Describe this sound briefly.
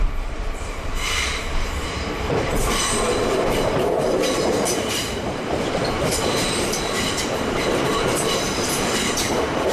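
A Melbourne High Capacity Metro Train, an electric multiple unit, running close past, its wheels clicking over the track. A high-pitched wheel squeal runs through most of the pass.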